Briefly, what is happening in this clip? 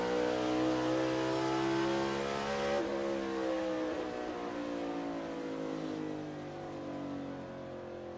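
Chevrolet NASCAR Cup car's pushrod V8 at racing pace, heard from inside the cockpit. Its pitch falls and rises as it goes through the corners.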